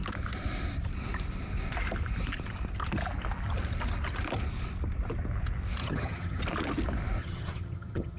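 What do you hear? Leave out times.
Small waves lapping and slapping irregularly against the hull of a drifting Sea-Doo Fish Pro jet ski.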